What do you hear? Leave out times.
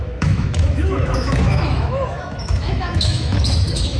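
Indoor volleyball rally in a gymnasium: several sharp smacks of hands and forearms striking the ball.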